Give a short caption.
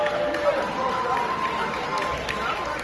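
Indistinct voices talking over one another: the background conversation of a restaurant dining room.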